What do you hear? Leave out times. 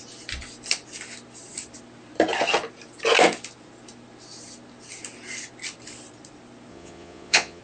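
Trading cards in hard clear plastic holders being handled and set in stands on a table: scattered light clicks and clacks with brief rustling of the cards.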